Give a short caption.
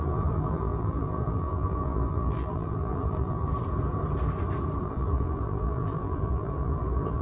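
Gas roofing torch burning steadily against the bottom of a water-filled copper pipe, a continuous low rushing noise as it heats the water to boil steam out of the pipe.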